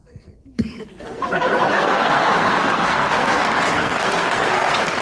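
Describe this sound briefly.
Theatre audience applauding.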